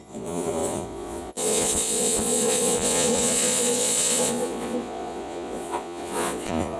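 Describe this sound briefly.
Electric arc welding of a steel plate to a pipe.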